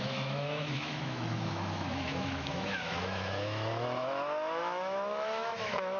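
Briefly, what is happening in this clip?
Ford Focus WRC's turbocharged four-cylinder rally engine being driven hard, its pitch climbing through the revs and dropping back again and again as it changes gear.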